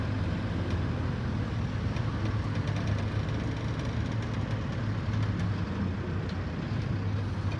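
Diesel engine of a JCB telehandler running steadily, a low even drone.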